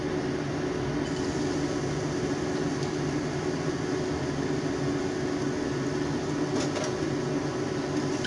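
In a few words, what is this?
cookware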